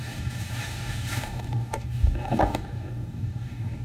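A tortoise clambering between its ceramic water bowl and plastic hide, its shell knocking against them: a dull thump and then a sharp knock about two and a half seconds in, with a few faint clicks, over a steady low hum.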